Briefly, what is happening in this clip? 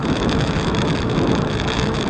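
Steady rushing noise of wind on the microphone and tyre rumble from a bicycle riding along a paved cycle path, with a faint steady hum.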